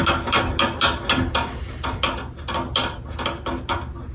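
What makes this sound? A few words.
clicking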